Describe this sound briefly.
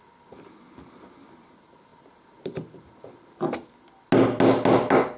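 A hammer striking a metal snap-setting punch to set press-stud fasteners into a leather sheath.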